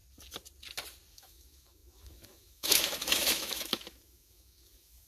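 Plastic being handled: light clicks and taps of plastic food containers on a carried tray, then a loud crinkly rustle lasting about a second, about three seconds in, ending with a sharp click.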